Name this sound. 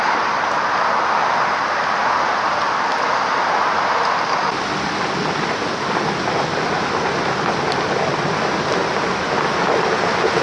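truck engine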